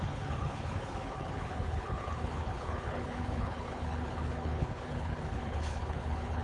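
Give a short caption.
2009 Freightliner Cascadia semi tractor's diesel engine running as the truck is manoeuvred.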